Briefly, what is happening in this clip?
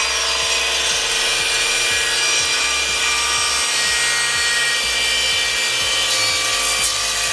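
SIP 01332 10-inch cast iron table saw with a 2200 W motor, running.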